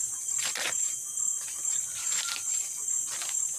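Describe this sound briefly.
Forest ambience.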